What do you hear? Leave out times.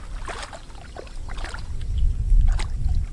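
Muddy shallow water sloshing and splashing as a man wades and gropes through it by hand, with several bursts of splashing over a steady low rumble of wind on the microphone.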